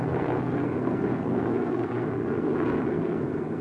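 Propeller engines of four-engine B-24 Liberator bombers in flight, a steady low drone with no change in pitch.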